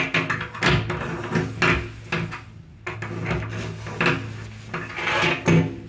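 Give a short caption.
Adjustable wrench clicking and scraping on a metal bathtub drain stopper as it is worked round to unscrew it, with irregular knocks and clatters of metal against the tub.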